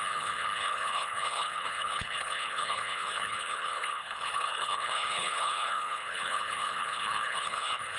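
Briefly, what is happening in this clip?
Dirt bike engines running hard on a motocross track, the revs rising and falling over and over as the bikes accelerate, shift and back off.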